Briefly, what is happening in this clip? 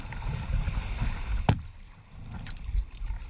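Wind noise on the microphone over the splash and rush of choppy waves along a sea kayak's hull as it surfs downwind.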